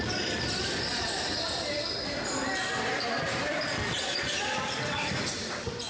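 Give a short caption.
Basketballs bouncing on a gym floor among indistinct voices of players and onlookers, echoing in a large gym.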